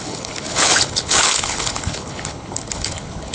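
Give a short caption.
Close handling noise.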